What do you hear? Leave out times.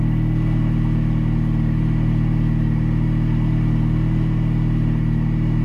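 A 2003 Mini Cooper S's supercharged 1.6-litre four-cylinder engine breathing through a new Direnza cat-back exhaust, idling steadily.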